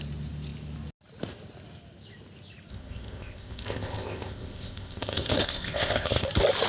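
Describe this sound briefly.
Muddy water splashing and sloshing as clods of soil are dropped into a flooded breach in a paddy-field bund to seal it so the field holds water.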